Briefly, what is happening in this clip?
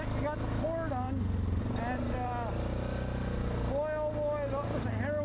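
ATV engine running at a steady cruising speed with a constant low hum, under a man talking.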